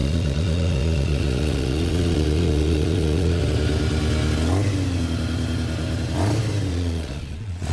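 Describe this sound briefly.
A 1987 Yamaha FZR1000's inline-four engine cold-started.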